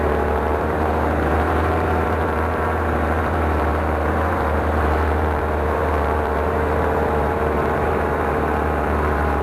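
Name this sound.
paramotor engine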